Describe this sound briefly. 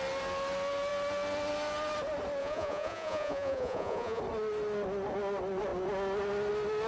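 McLaren-Honda 3.5-litre V12 Formula One engine heard from onboard the car, running at high revs.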